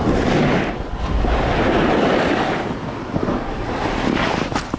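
Snowboard sliding on packed snow, the scrape of the edges swelling and fading with each turn, with wind rumbling on the microphone. A few sharp clicks come near the end.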